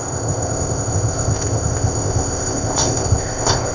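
Sliced squid boiling down in its own broth in a frying pan on high heat: a steady bubbling hiss, stirred with a spatula, with a few sharp clicks of the spatula against the pan around three seconds in.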